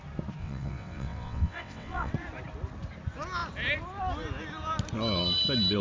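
Players and onlookers at a football match shouting and calling out, with a sharp thud nearly one and a half seconds in. Near the end comes a louder falling shout over a high, steady whistle-like tone.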